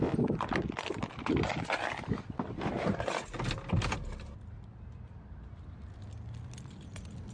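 A bunch of car keys on a key ring jangling and clicking as they are handled and put into a car's ignition, for about four and a half seconds, then quieter.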